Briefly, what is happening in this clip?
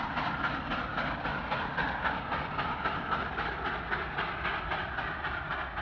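Soviet L-class 2-10-0 steam locomotive and its passenger train drawing away, with a fast, even beat over a noisy rumble. The sound fades steadily as the train recedes.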